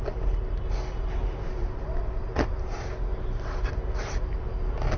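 Packing tape being peeled and cut off a cardboard box, a few short rasping rips and scrapes with a sharp tap about two and a half seconds in as the box is handled, over a steady low hum.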